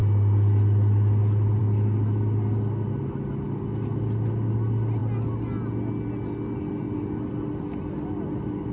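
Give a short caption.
Cabin noise inside a Boeing 737 MAX 8, heard from a window seat over the wing: the CFM LEAP-1B engines running at low ground power, a steady drone with several held tones.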